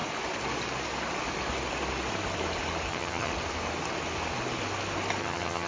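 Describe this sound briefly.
Shallow rocky stream running, a steady rush of flowing water that doesn't change.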